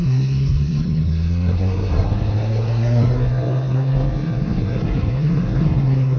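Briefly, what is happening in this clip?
Motorcycle engine pulling under throttle while riding.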